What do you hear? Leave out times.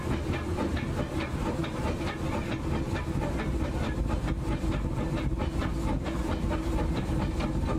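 C.K. Holliday 4-4-0 steam locomotive running, heard from its cab: a steady mix of steam hiss and wheel-on-rail clatter.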